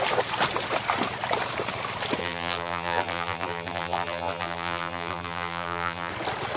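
Dogs wading and splashing through a shallow, flowing river: irregular small splashes over the steady rush of the water.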